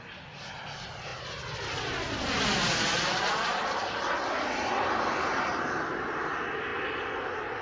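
Jonker JS-1C Revelation glider's MD-TJ42 small turbojet engine in a low pass overhead: a jet whine and rush that swells, is loudest about two and a half seconds in, drops in pitch as it goes by, and then slowly fades.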